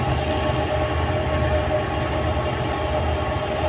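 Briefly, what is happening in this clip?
New Holland 8060 tracked rice combine harvester at work harvesting.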